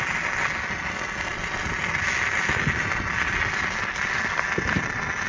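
Two hand-held Bengal fire torches burning together with a steady hiss, throwing sparks.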